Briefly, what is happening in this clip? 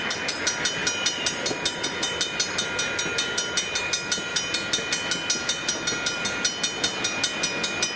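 Railroad grade-crossing bell ringing in rapid, steady strokes while passenger cars roll through the crossing, their wheels clacking over the rails.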